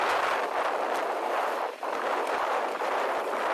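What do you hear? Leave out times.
2015 Intense Tracer T275c mountain bike riding down a dry, rocky dirt singletrack, heard from a chest-mounted action camera: a steady rush of tyre and wind noise with frequent clicks and rattles from the bike over rocks.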